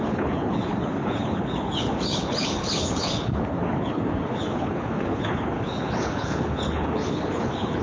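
Small birds chirping repeatedly in short, falling notes over a steady outdoor hiss, busiest between about one and a half and three seconds in, with a single brief knock just after.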